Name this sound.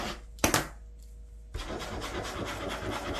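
ballpoint pen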